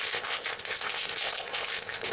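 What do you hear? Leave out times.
Crinkly yellow foil wrapper being peeled off a toy blind pack and crumpled in the hands.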